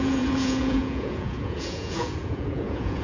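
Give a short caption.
Rear-loader garbage truck's diesel engine running steadily.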